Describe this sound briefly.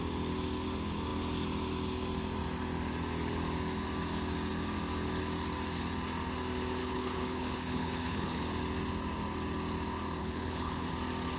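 Walk-behind power trowel (helicopter trowel) running steadily, its small engine turning the blades as they float and finish a fresh concrete slab.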